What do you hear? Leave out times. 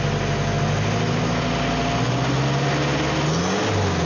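Exhaust of a 2004 Mitsubishi Triton's 2.8-litre four-cylinder turbo-diesel, through a custom exhaust pipe, heard at the tailpipe.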